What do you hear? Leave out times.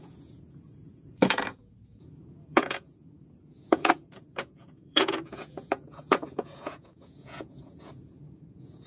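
Wooden blocks being handled, set down and fitted together on a metal table saw top: about fifteen sharp wooden knocks and clicks at irregular intervals.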